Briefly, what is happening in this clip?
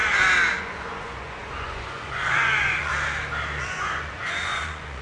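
Rooks at a rookery cawing.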